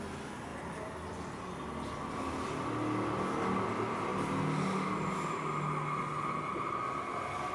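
Steady road-traffic noise, swelling for a few seconds in the middle as a vehicle engine goes by.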